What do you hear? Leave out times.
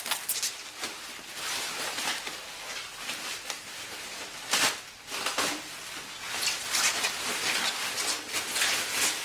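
Bubble wrap being pulled and unwrapped by hand, rustling and crinkling with many short, sharp crackles.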